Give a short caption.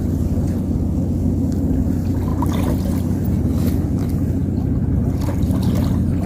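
A steady low engine hum with a few faint, brief clicks over it.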